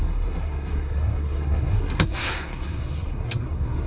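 Diesel semi-truck engine idling with a steady low rumble. About two seconds in, a sharp click is followed by a short hiss of air.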